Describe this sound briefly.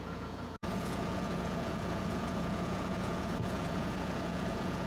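Steady hum of an electric motor running in a woodworking shop, with a few constant tones.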